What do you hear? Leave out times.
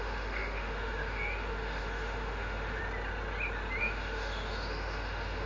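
Narrowboat engine running steadily nearby, a constant low drone.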